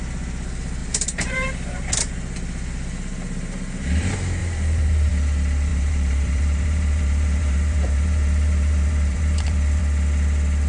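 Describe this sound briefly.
1997 Suzuki Samurai's engine heard from inside the cab as it drives off cold.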